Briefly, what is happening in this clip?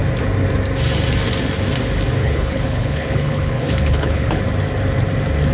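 Water with ramen noodles boiling in a pan on a gas stove: a steady low rumble.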